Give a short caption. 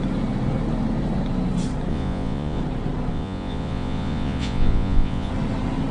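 Road vehicle's engine running steadily on a downhill mountain road, its hum sagging and rising in pitch, with scattered knocks and rattles.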